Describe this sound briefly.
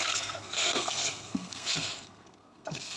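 Thin plastic bag crinkling and rustling in repeated bursts as a lump of homemade butter is unwrapped on a plate, after a first stretch of scattered light taps and clicks from handling things.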